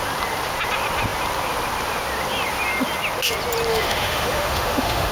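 A basset hound whining in short repeated cries that bend down and back up in pitch, starting about three and a half seconds in, over faint birdsong. There is a single sharp click just before the whining starts.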